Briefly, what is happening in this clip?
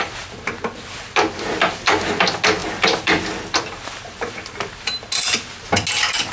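Irregular metallic clicks, clinks and rattles of hand tools worked at a stopped metal lathe.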